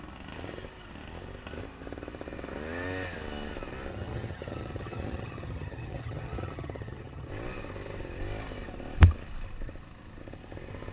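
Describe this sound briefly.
Trials motorcycle engine revving up and down repeatedly while riding over rocky ground.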